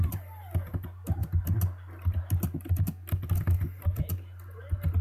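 Typing on a computer keyboard: irregular runs of keystroke clicks with brief pauses, over a steady low hum.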